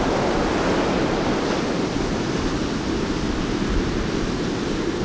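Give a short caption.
Rough sea surf.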